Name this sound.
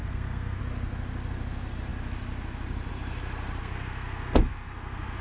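car door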